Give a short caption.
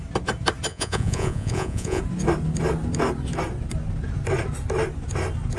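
A goldsmith's hand tools working a 24K gold ring, metal on metal.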